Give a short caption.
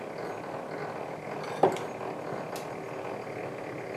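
Hand-cranked model walking-beam conveyor running slowly: a steady whir and rattle from its roller chain drive and reduction gears.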